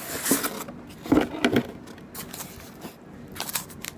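Cardboard packaging being handled: a rustling scrape as a white inner box is slid out of a purple cardboard box, a sharp knock just over a second in, then a few light taps and clicks.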